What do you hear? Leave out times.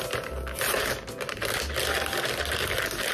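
Clear plastic wrapping crinkling as it is handled, a continuous crackly rustle.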